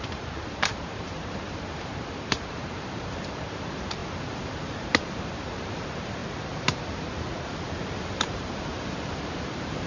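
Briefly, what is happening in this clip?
A hiker walking a rocky, leaf-covered trail.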